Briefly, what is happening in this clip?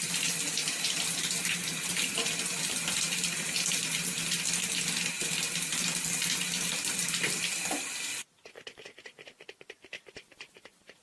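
Bathtub faucet running a thin, steady stream of water into the tub.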